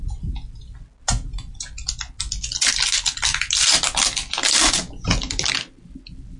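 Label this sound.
card pack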